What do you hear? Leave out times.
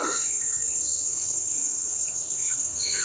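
Crickets trilling, a continuous high-pitched ring, with a few faint scuffs and rustles.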